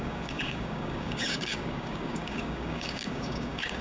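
Paper being handled, a few short faint rustles and scrapes, with one sharper click near the end, over a steady low hum.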